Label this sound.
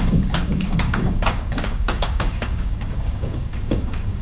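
clicks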